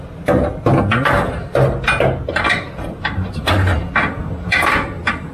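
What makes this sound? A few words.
hand tools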